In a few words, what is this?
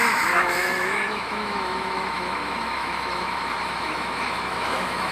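truck engine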